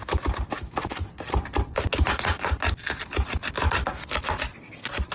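Chef's knife slicing sweet peppers on a bamboo cutting board: quick, irregular taps of the blade on the wood, several a second, with a brief pause near the end.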